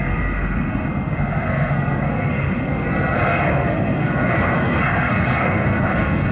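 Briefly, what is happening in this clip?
A 1988 BAe 125-800A business jet's two Garrett TFE731 turbofan engines on a takeoff run.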